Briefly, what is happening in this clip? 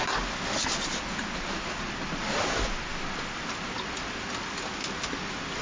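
Handling sounds of eating and clearing up at a wooden table: chopsticks clicking and scraping in an aluminium foil tray, the foil crinkling, and slurps.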